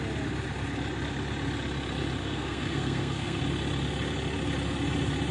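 Diesel engine of an ACE 12XW hydraulic crane running steadily while the crane holds and swings a timber log on its hook.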